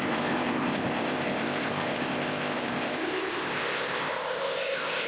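Two drag-race cars running loud at the start line, then launching down the strip; engine pitch climbs steadily from about three seconds in as they accelerate, and falls sharply near the end.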